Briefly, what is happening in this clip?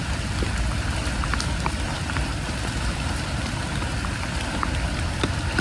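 Steady rain falling on a lake's surface: an even hiss with scattered sharp ticks of single drops at irregular moments, over a low steady rumble.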